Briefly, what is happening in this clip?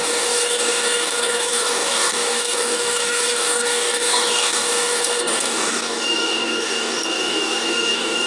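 Woodshop power tools and dust extraction running steadily, edited together from several clips.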